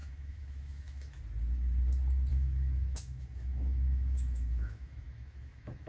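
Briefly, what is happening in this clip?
Hands working at a car's front wheel well: scattered knocks, clicks and clatter from parts and tools being handled.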